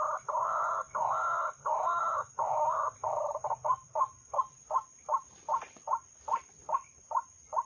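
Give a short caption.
White-breasted waterhen calling. A quick run of calls leads into a dense gurgling chorus.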